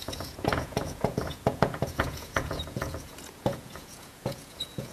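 Marker pen writing on a whiteboard: faint, quick scratchy strokes and taps, busiest over the first three or four seconds, then a few isolated ticks.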